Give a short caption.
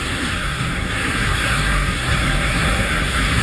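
Snowboard sliding over groomed snow, a steady scraping hiss, with wind buffeting the camera microphone in low rumbling gusts.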